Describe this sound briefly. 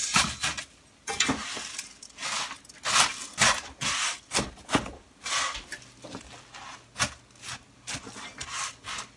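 Silicone spatula stirring and scraping puffed rice through melted marshmallow in a nonstick frying pan: a steady run of short scrapes and dry rustles.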